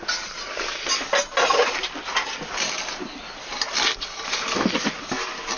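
Eating rice by hand from a steel plate: fingers scraping and gathering rice against the metal, with several light clinks on the plate, and chewing as handfuls go into the mouth.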